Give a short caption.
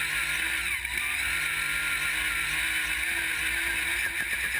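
Off-road race buggy's engine running hard, heard right beside the engine, its pitch rising and falling as the driver works the throttle and gears, over a steady rush of wind and dirt noise.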